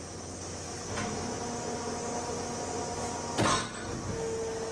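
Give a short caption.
Steel angle bar being fed along a roller conveyor into a metal-working machine: the bar rolls and scrapes with faint squealing tones.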